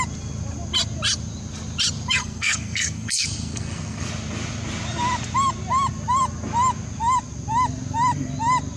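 Baby macaque crying: a few sharp squeals between a half and three seconds in, then a steady run of short, arched, high-pitched coos, about three a second, through the second half.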